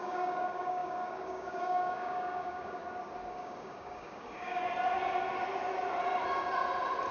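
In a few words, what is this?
horn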